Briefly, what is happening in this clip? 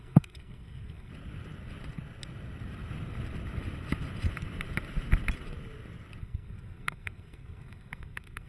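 Dartmoor Hornet mountain bike riding fast down a dry dirt trail: a continuous rolling rumble from the tyres on dirt and dry leaves, broken by many sharp rattles and knocks as the bike hits bumps.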